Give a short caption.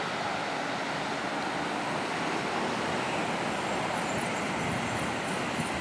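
Steady road-traffic noise of cars moving on nearby city streets.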